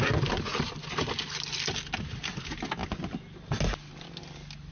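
Cardboard box and plastic packaging handled by hand, rustling and clicking, with one loud thump a little before the end as something is set down.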